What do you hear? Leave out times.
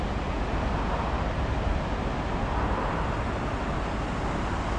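Steady rushing roar of the swollen River Thames pouring over a weir, with wind buffeting the microphone.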